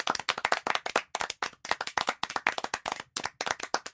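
Applause: hands clapping in a dense, uneven patter, with individual claps standing out.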